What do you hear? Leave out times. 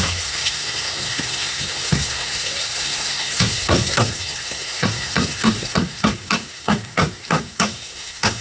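A hammer driving nails into the wooden frame of a bamboo-slatted shed.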